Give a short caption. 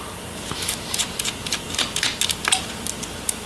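Small sharp clicks and taps at irregular intervals: a Phillips screwdriver working the screws out of a laptop's heatsink, metal on small metal screws. A faint low hum runs underneath.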